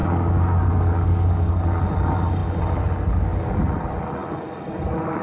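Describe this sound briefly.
An aircraft passing overhead.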